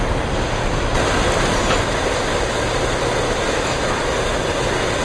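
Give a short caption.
Steady factory machinery noise.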